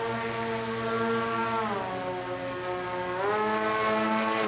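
Electric motor and propeller of an RC foam F-117 model jet whining at a steady pitch. The throttle is eased back about two seconds in and opened up again a little after three seconds. Near the end it is cut, and the pitch falls steeply away as the motor spins down.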